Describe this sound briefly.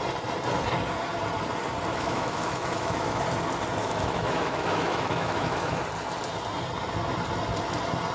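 Handheld butane blowtorch burning with a steady hiss as its flame sears the scaled skin of fish fillets for skin-seared sashimi.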